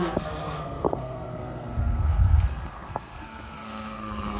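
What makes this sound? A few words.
model airplane engine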